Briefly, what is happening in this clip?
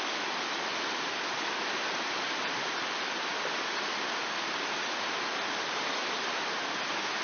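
A rocky river rushing over stones and small rapids: a steady, even rush of water that does not change.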